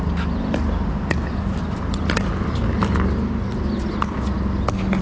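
Pickleball play: sharp pops of paddles hitting the plastic ball, and the ball bouncing on the court, coming irregularly several times a second, over a steady low hum.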